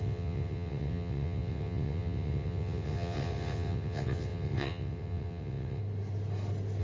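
Steady low hum of an air fryer running while it preheats, with the light rustle of a spice shaker shaken over steak and a sharp click about four and a half seconds in.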